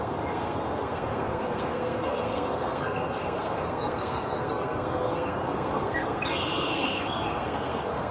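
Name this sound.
bird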